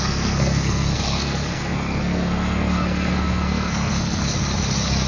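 A motor vehicle's engine running steadily while moving through floodwater on a street, with a hiss of water washing around it.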